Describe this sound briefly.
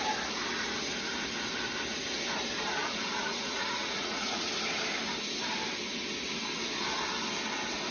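Craftsman 2.5-gallon shop vac running steadily with a constant motor whine. Its suction noise shifts as the nozzle is moved around inside a 3D printer.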